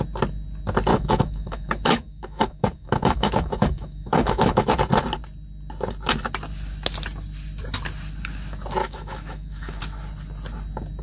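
Serrated knife scraping and cutting at a small plastic tab on the edge of a dashboard socket hole: a quick run of sharp scrapes and clicks through the first half, then fainter scattered clicks of plastic being handled.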